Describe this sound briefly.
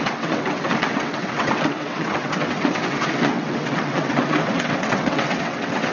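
Desk being crushed: a dense, continuous run of cracking and breaking.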